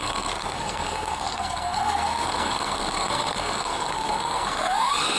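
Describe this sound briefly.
Axial Exo RC buggy's Tekin 4600kV four-pole brushless motor on a 3S battery whining under throttle.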